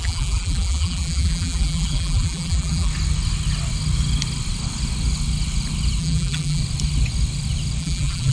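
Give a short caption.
Night-time chorus of insects and frogs, a steady high shimmer over a low rumble.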